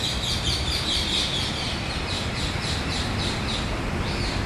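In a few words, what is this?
bird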